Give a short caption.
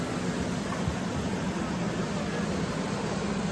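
Steady exhibition-hall background noise with a low, even hum underneath and faint snatches of distant voices.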